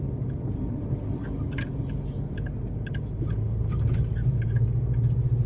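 Car engine running while driving over a rough dirt road, heard from inside the cabin, with light clicks and rattles. The engine note grows louder about halfway through.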